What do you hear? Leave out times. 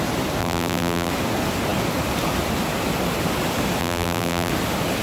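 Heavy rushing water of a mountain-valley waterfall swollen by monsoon rain: a steady, dense rush of falling and churning water.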